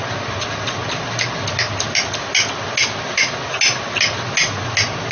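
A steady series of sharp clicks, about two and a half a second, faint at first and clear from about one and a half seconds in.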